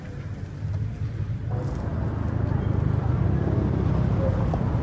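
Street background noise: a low rumble of traffic that grows louder about two seconds in, with faint voices.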